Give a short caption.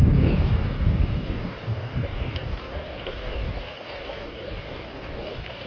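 Shallow river water running around the wader's legs.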